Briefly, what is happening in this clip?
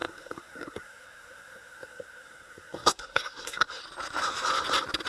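Handling noise on a Pentax WG-2 compact camera: a few light clicks.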